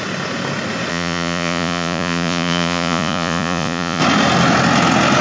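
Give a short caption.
Tractor engine running as it pulls a Harley power rake through sand, a steady mechanical drone that grows louder as the tractor comes closer.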